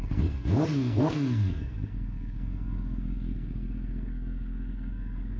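2021 Kawasaki ZX-10R's inline-four engine through an Akrapovic stainless-steel full race exhaust, warmed up: two quick throttle blips about half a second in, each rising and falling in pitch, then it settles to a steady idle.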